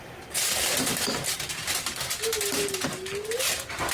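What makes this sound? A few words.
aluminium foil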